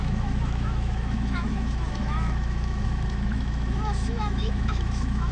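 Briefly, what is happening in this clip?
Small boat's outboard motor running steadily, an even low drone, as the boat moves through calm water.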